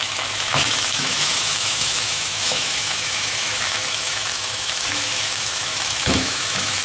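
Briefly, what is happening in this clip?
Chicken burger patties sizzling steadily as they fry in a pan, with a few sharp knocks of a spatula against the pan as they are turned.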